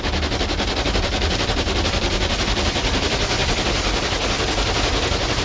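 Automatic car wash heard from inside the car: the rotating brushes and water spray drum rapidly and evenly on the car's body and glass, over a deep rumble from the machinery.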